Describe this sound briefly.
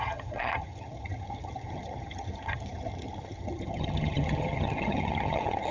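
A scuba diver breathing through a regulator underwater, heard through a GoPro's waterproof housing: a short hissing inhalation.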